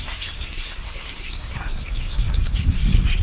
Zhiben, Taitung City - Birds singing
Traffic Sound, Birds singing, Sparrow, Binaural recordings, Zoom H4n+ Soundman OKM II ( SoundMap20140117- 5)
Taitung County, Taiwan, 17 January 2014